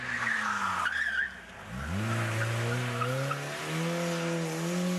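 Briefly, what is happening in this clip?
Rally cars on a tarmac stage.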